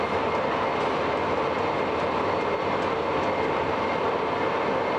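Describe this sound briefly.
A Monarch 36NN heavy-duty engine lathe running under power. Its geared headstock and drive train run with a steady, even mechanical whir and a faint steady whine.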